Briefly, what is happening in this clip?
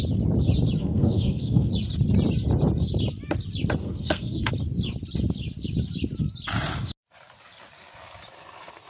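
A steel shovel scraping and knocking in a metal wheelbarrow of sand-cement mix, with a few sharp strikes, over a loud low rumble and rapid high chirping.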